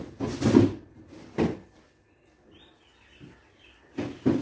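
Fabric rustling and flapping in a few short bursts as cloth is handled and spread out, with faint bird chirps in the quiet middle stretch.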